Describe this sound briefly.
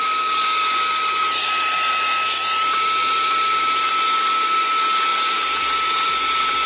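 Pando V9 Pro cordless vacuum cleaner running as a handheld with no nozzle fitted, sucking up cat litter: a steady high motor whine over the rush of suction.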